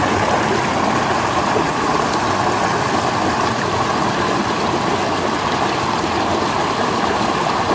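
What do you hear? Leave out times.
A small mountain creek running steadily over and through a jam of fallen logs.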